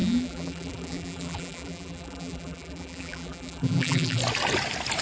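River water dripping and splashing around a cast net as small fish are handled out of it, with a burst of splashing and crackling about four seconds in.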